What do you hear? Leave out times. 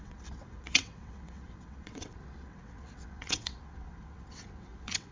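Trading cards and foil packs being handled: about half a dozen short, sharp clicks and snaps over quiet room tone as cards are worked through a stack.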